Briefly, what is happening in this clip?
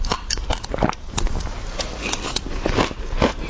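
Crushed passion-fruit ice being bitten and chewed: a fast, unbroken run of crisp crunches and crackles, with a wooden spoon scraping and scooping through icy slush in a glass jug.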